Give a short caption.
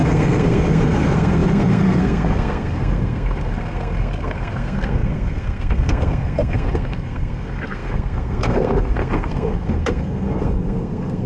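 Off-road 4x4 driving over rough ground, its engine running with a few sharp knocks and rattles.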